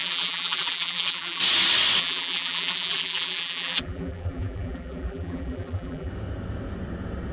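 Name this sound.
water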